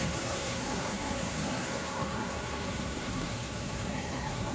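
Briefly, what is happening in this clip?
Street sweeper working close up: a steady rush of engine and vacuum fan with a few faint steady whining tones, as its side gutter broom spins against the curb sweeping up milled asphalt grit.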